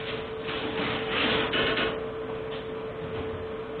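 A steady faint hum, with a short spell of rustling noise about one and a half seconds in.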